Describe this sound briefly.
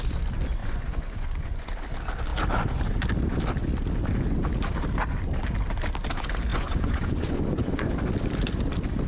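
Mountain bike rolling over loose slate scree, its tyres crunching and clattering on the stones in quick irregular clicks, with wind rumbling on the helmet-camera microphone.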